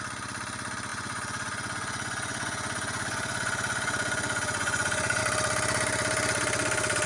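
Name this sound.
tractor engine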